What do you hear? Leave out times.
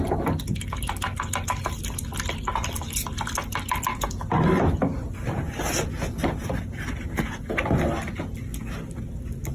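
Small bristle brush scrubbing wet suede with suede shampoo. Brief, uneven strokes come first.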